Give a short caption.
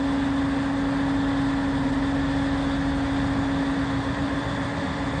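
Car ferry's engines running with a steady drone on one deep hum.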